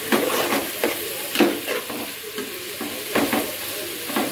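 Sliced onions sizzling in hot oil in a metal pot, stirred with a metal spoon that scrapes the pot in several irregular strokes. The onions are being fried until they brown.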